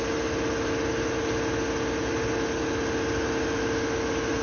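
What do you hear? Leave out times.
Steady machine hum: a constant mid-pitched tone over a low rumble, unchanging throughout.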